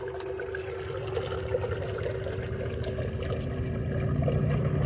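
Water pouring from a small solar-powered DC bilge pump, with a steady hum from the pump motor. A low rumble grows louder toward the end.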